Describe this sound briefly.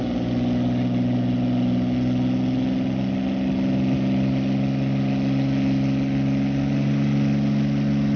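John Deere farm-stock diesel tractor pulling a weight-transfer sled at full throttle, its engine running loud and steady under heavy load.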